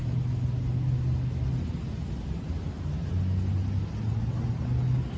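Steady low background rumble with a faint hiss, and no distinct event.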